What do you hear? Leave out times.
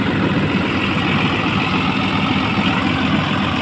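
Diesel engines of a Sonalika tractor stuck in mud and a JCB 3DX backhoe loader pushing it, both working under load.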